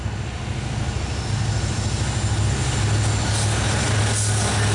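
Two EMD SD70ACe diesel locomotives, each with a two-stroke V16 engine, hauling a loaded coal train as they approach and come alongside. Their engine drone grows louder as they near, and wheel-on-rail noise builds toward the end.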